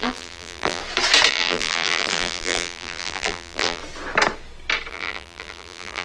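Small hard objects clicking and clattering against each other or a hard surface: a quick run of clicks about one and a half seconds in, then scattered single clicks.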